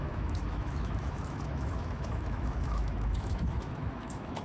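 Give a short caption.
A husky chewing and crunching raw chicken backs, with irregular sharp cracks of bone over a steady low rumble.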